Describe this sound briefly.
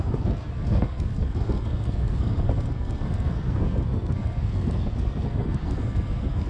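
Wind buffeting the microphone of a camera on a road bike riding at about 20 to 25 mph: a steady low rumble.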